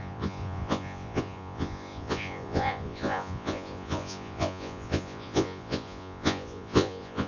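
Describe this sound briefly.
A football kicked up again and again off a school shoe.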